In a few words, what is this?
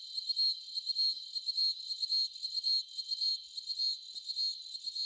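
insects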